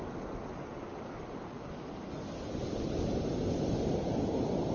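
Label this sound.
wind and water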